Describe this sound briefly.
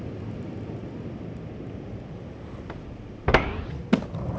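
Skateboard wheels rolling on asphalt.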